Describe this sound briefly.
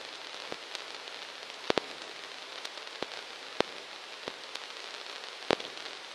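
Surface noise of an old recording.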